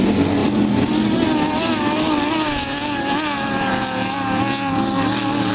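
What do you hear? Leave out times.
Racing powerboat engines running hard, a loud continuous drone.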